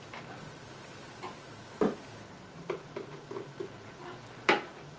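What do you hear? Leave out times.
Scattered light clicks, taps and knocks of a hand driver, wires and small metal parts being worked while a 1920s battery radio is taken apart by hand, with a few sharper knocks.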